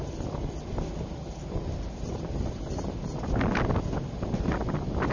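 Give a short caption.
Narrow-gauge steam locomotive running, heard from on board.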